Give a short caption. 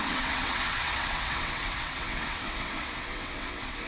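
Honda CRF450 motocross bike's four-stroke single-cylinder engine revving hard, its pitch climbing and dropping with the throttle and gear changes, under heavy wind rush on the microphone.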